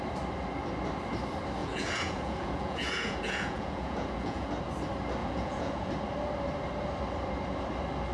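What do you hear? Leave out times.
Inside a Tokyo Metro 15000 series electric commuter train accelerating away from a station.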